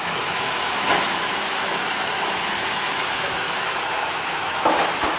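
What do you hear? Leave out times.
Roomba robot vacuum running on a hardwood floor: the steady whir of its vacuum motor and brushes, with several short knocks as it bumps into the wall and baseboard.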